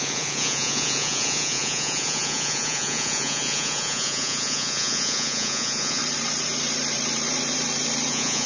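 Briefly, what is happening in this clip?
Woodland Mills HM122 portable bandsaw mill's 7 hp engine running steadily under load as its band blade saws lengthwise through a sycamore log, with an even pitch.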